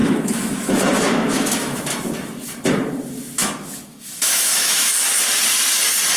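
A loose steel sheet-metal panel clanking and rattling as it is handled against the frame, three loud hits with ringing tails. About four and a half seconds in, an angle grinder grinding steel takes over as a steady, even grinding noise.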